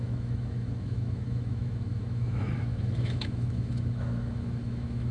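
A steady low electrical or mechanical hum of background machinery, with a few faint clicks about three to three and a half seconds in.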